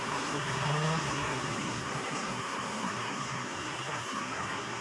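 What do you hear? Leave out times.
Large diesel buses idling nearby, a steady engine rumble with no break.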